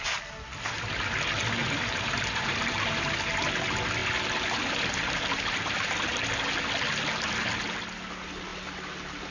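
Water bottle held under the surface of a pool, filling with water. The water sound eases off about seven and a half seconds in.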